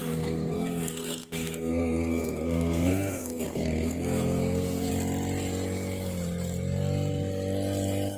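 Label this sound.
brush cutter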